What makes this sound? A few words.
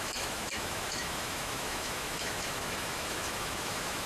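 needle bearing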